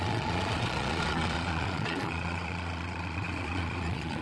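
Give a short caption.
Farm tractor's diesel engine running steadily while the tipping trailer, emptied of sand, is lowered.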